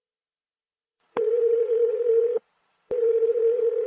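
Telephone ringback tone heard on the caller's end while the line rings unanswered: a steady low tone with a slight warble, sounding twice. Each ring lasts a little over a second, the first starting just over a second in and the second about three seconds in.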